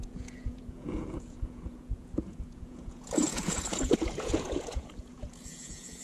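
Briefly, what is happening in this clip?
Water splashing and sloshing around a kayak while a hooked pike is reeled in.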